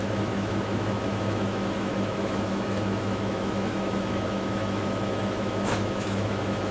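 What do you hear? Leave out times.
Steady low machine hum with a thin, higher steady tone above it, unchanging in level.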